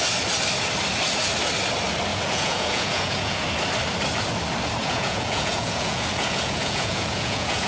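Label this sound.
freight train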